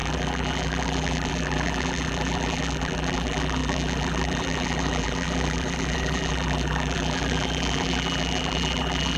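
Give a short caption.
A steady engine idle underneath a thin, high mechanical whine, typical of an electric winch pulling a Ford 600 tractor onto a flatbed trailer.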